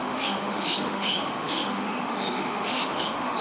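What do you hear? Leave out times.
Short, sharp chirping calls, often two or three in quick succession, over a steady background hiss.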